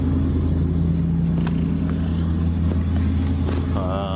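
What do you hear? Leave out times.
Dodge Ram pickup's engine idling steadily.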